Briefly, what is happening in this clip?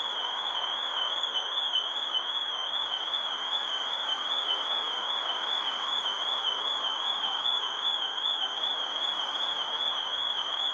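Security alarm sounding one continuous high-pitched tone that warbles rapidly up and down without a break, over a steady background hiss.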